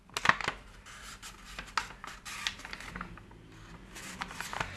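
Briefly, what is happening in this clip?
A sheet of paper rustling and crinkling as it is folded and creased by hand, with many short, irregular crackles and rubs.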